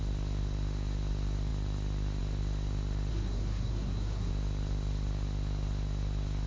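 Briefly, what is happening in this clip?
Steady low electrical hum with hiss and a faint high whine, unchanging throughout: the empty soundtrack of a silent film transfer, with no other sound.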